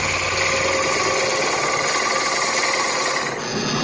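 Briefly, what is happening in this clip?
Drill press running as its bit bores down into a cedar block, chips cutting away under steady load.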